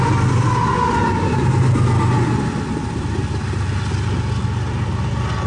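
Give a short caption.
Diesel locomotive engines running with a steady low rumble.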